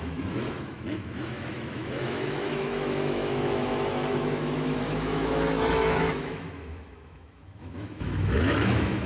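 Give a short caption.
Monster truck engines, supercharged V8s, revving hard and dropping back again and again as the trucks drive the arena track and hit ramps.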